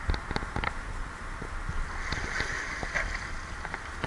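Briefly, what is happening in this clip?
A sunken bicycle being hauled up by rope out of canal water.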